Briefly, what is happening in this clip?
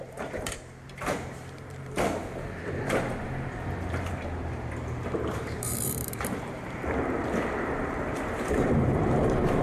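Irregular clicks and knocks of fishing tackle: a spinning reel being worked and gear handled in a small boat.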